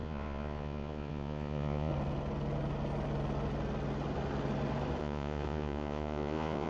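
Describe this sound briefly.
Helicopter flying overhead, its rotor beating steadily and growing louder as it comes closer.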